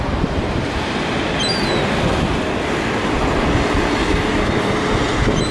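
Steady rush of wind on the microphone over breaking ocean surf. There are two short, faint high chirps, about one and a half seconds in and again near the end.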